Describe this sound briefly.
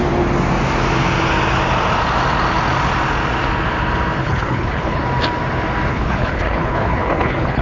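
Airbus A380's four Rolls-Royce Trent 900 turbofan engines running, a broad rumble with a steady whine on top, growing steadily louder as the jet rolls down the runway.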